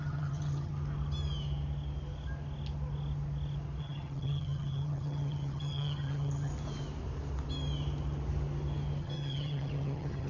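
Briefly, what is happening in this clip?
Wild birds calling: many short chirps and quick descending notes.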